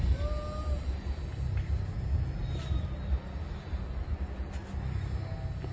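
Low, uneven outdoor rumble on the microphone, with a brief faint tone about half a second in and a sharp click near the end.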